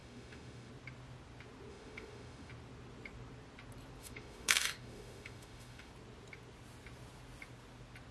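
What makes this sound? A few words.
ticking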